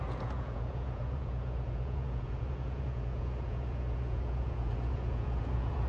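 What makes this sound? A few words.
road traffic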